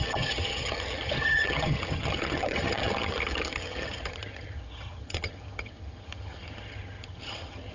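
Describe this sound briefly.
Mountain bike rolling over a dirt trail.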